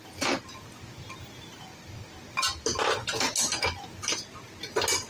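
Light clinks and knocks of small hard objects being handled on a worktable: one knock about half a second in, a quick run of clinks between about two and a half and four seconds in, and a couple more near the end.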